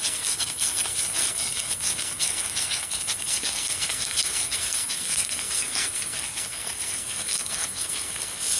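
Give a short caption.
Glen of Imaal Terrier digging in sandy soil.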